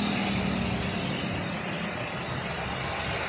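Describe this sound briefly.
Steady street-traffic noise from motorcycles passing.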